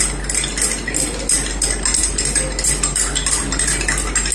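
A metal spoon stirring liquid in a tumbler, clinking against its sides in a quick, steady run of several clinks a second. The spoon is dissolving sugar and salt into lemon water.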